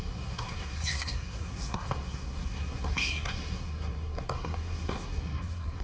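Tennis rally on a hard court: sneakers squeak on the court surface a couple of times, and the ball makes sharp pops as it is struck and bounces. A steady low rumble runs underneath.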